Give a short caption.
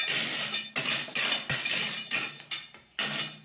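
Crushed gravel rattling and scraping against a steel hand trowel as it is raked and spread in the hole.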